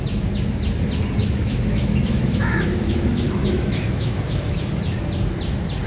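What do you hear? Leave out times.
Outdoor background noise: a steady low rumble.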